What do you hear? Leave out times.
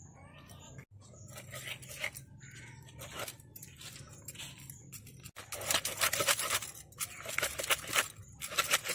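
A knife scraping and cutting a rohu fish: quick rasping strokes across the scales and skin, scales crackling, in bursts.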